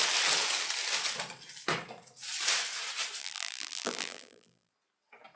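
Plastic wrapping crinkling and rustling as it is pulled off a robot vacuum, in two long stretches, each cut by a light knock. It stops about a second before the end.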